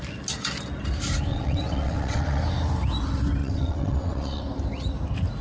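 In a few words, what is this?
rumble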